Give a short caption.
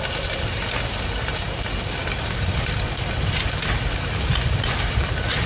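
Sausage and potatoes sizzling in a pot on a small twig-fed wood stove, with the fire crackling underneath in scattered sharp clicks.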